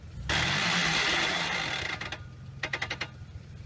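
Mitsubishi Pajero's engine idling, then revved about half a second in, with a loud hiss of wheels spinning in loose dirt for nearly two seconds, followed by a quick run of sharp clicks near three seconds before it settles back to idle. The wheels spin without traction: the 4x4 is stuck on a steep climb with a wheel in the air.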